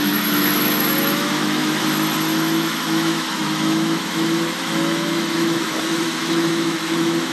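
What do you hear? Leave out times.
Lexus sedan engine held at high, steady revs in a stationary burnout.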